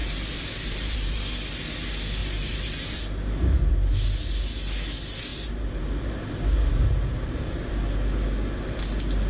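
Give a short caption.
Compressed-air gravity-feed paint spray gun hissing as it sprays paint, in long passes broken by several short pauses.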